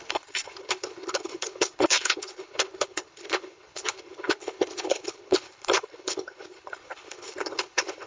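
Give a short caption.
Plastic LEGO Technic parts clicking, tapping and rattling as the model is handled and set down on paper, a quick, irregular patter of light knocks.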